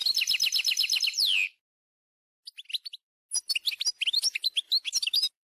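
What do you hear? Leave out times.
European goldfinch singing: a run of fast, high twittering phrases with quick trills, broken by short pauses.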